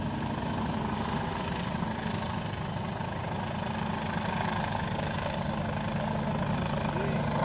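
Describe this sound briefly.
Helicopter flying at a distance, its rotor and engine a steady drone with a low hum.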